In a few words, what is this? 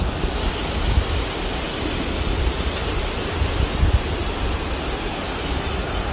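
waterfall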